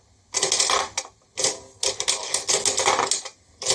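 Plastic toy game mechanism clattering in runs of rapid clicks and rattles as it is worked by hand, with short pauses about half a second in and again near the end.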